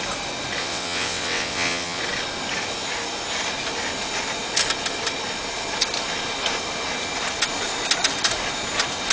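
Boeing 737 cockpit noise while taxiing: a steady rush of engine and airflow noise with a faint high whine. Several sharp clicks and rattles come between about four and a half and eight and a half seconds in.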